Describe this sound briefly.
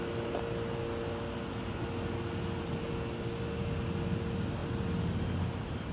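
A 2015 Dodge Durango's 3.6-litre V6 and tyres driving by at low speed: a steady vehicle noise with a constant hum.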